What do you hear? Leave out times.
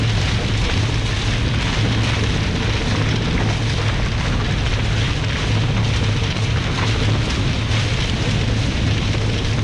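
Steady, loud rush of wind and water on a Nacra 20 catamaran sailing fast downwind under spinnaker, with wind beating on the microphone.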